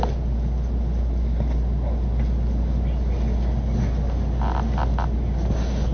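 A steady low hum runs throughout, with a few faint short sounds about five seconds in and a single soft thump near the end.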